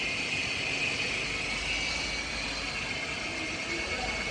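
2013 Ford F-150 engine idling steadily, with a steady high whine over the rumble.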